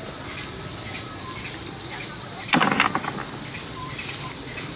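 Insects chirring steadily, a thin high-pitched drone. A short cluster of sharp knocks or clatter about three seconds in.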